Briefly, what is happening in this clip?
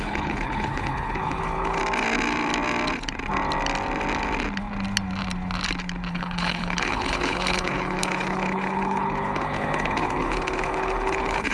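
Car engine heard from inside the cabin while lapping a race circuit, climbing in pitch as it accelerates through the gears and dropping back at each upshift several times, over constant road and wind noise.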